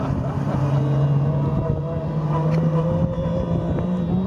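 Engine of a GAZ autocross race truck running hard on the track, its note climbing slowly and steadily in pitch as it accelerates.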